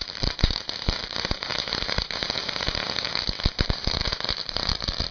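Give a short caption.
Fireworks finale: many ground fireworks going off together, a dense, unbroken crackling of pops over a steady hiss from sparking fountains.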